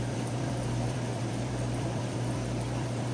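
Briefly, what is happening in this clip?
Steady low hum under an even hiss, the running noise of aquarium pumps and filtration.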